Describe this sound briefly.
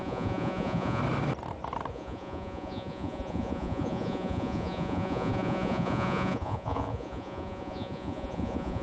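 A train approaching along the track, its rumble growing steadily louder.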